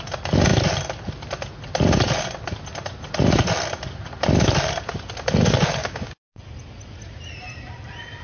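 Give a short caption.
Two-stroke chainsaw being pull-started.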